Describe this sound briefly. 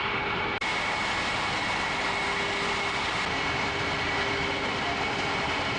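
Jet aircraft engines running at idle.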